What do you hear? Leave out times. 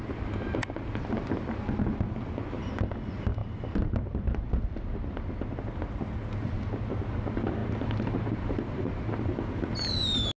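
New Year's fireworks going off continuously: aerial shells bursting and crackling in a steady low rumble, with frequent sharp louder cracks.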